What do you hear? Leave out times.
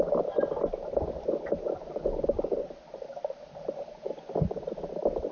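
Muffled underwater noise in a river: irregular knocks, clicks and gurgling.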